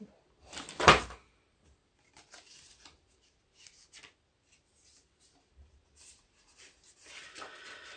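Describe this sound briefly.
Cardboard and wrapping paper being handled, rustling and crinkling in short bursts.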